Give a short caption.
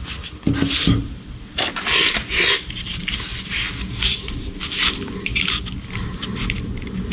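Handling noises from fitting clutch shoes onto a model nitro engine's flywheel: light clicks and scrapes of small parts.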